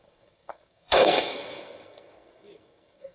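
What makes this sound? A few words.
pistol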